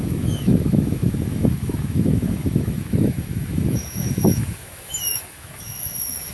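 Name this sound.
water splashing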